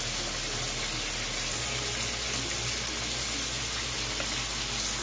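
Raw chicken pieces sizzling steadily in hot oil in a wok.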